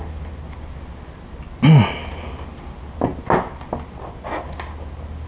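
A short, loud grunt falling in pitch about one and a half seconds in, then a few sharp clicks and knocks of printer parts being handled, over a steady low hum.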